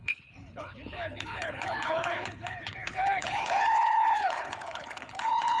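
A baseball bat cracks against a pitched ball once with a short ringing ping. About a second later spectators start cheering and clapping, with long drawn-out yells that are loudest around four seconds in.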